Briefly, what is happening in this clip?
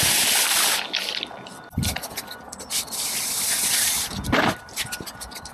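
Stiff push broom sweeping water and grit across a wet tarmac driveway.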